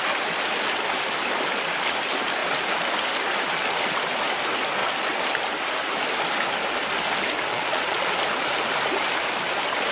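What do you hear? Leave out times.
Fast-flowing creek water rushing, a steady even hiss.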